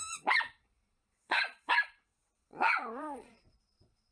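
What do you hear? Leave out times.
Yorkshire terrier yapping in short, high-pitched barks spread through the stretch.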